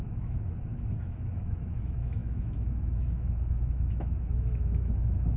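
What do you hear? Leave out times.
Low, steady rumble of a Tokaido Shinkansen train running as it pulls into a station, heard from inside the passenger cabin.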